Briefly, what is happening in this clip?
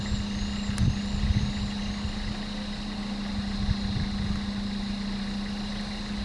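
A vehicle engine idling steadily with a low, even hum.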